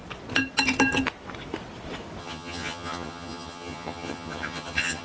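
Chopsticks and a spoon clicking and clinking against dishes and a glass bowl while eating. A cluster of ringing clinks comes about half a second in, then lighter scattered clicks.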